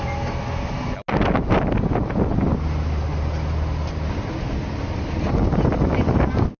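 Engine running and road noise inside an open-sided tuk-tuk on the move: a steady low drone with wind and road rush. The sound cuts off abruptly twice.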